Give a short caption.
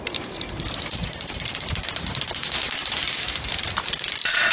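A stick dragged along fences in turn, making a fast clatter of strikes. First it runs along a corrugated iron sheet.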